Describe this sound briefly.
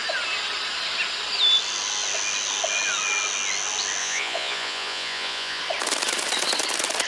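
Natural bush ambience: many small birds chirping over each other.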